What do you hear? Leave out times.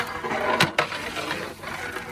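A long metal spatula stirring raw mutton pieces in oil and masala in a large aluminium cooking pot, with irregular scrapes and knocks of metal against the pot.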